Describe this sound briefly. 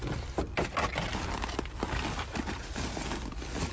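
Plastic garbage bags and loose trash rustling and crinkling in irregular bursts as a gloved hand rummages through a dumpster.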